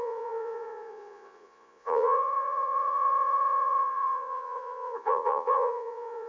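Coyote howling in three calls. The first and last open with a few quick yips and break into a long howl that slowly sinks in pitch. The middle one is held level for about three seconds, then drops off.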